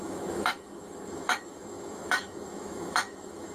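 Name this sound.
hammer on anvil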